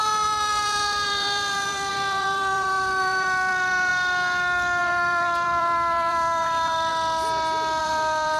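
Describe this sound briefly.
Fire engine sirens.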